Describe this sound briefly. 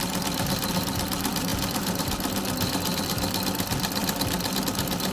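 Industrial straight-stitch sewing machine running steadily at speed with a buttonhole attachment fitted, stitching a buttonhole in rapid, even needle strokes as the attachment shifts the fabric.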